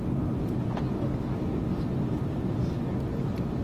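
Steady low rumble of engine and airflow noise inside an Airbus A330's passenger cabin on descent.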